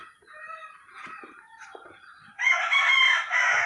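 A rooster crows once, starting about two and a half seconds in and lasting over a second. A few faint, softer sounds come before it.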